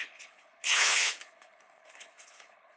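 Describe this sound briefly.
Kitchen knife slicing through glossy catalogue paper in a paper-cutting sharpness test. One long slice comes first.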